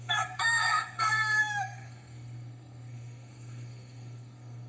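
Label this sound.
rooster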